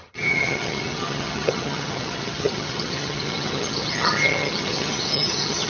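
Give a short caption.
Steady outdoor background noise with a few faint, short bird chirps.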